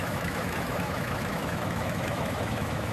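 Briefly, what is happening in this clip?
Vintage John Deere two-cylinder tractors driving slowly past, their engines running with a steady, rapid low pulsing.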